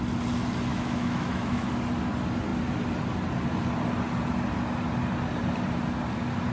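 A fire engine's engine running steadily at constant speed: a continuous low rumble with a steady hum that does not change.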